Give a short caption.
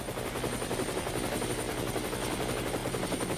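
A flag flapping rapidly in strong wind, with wind buffeting the microphone.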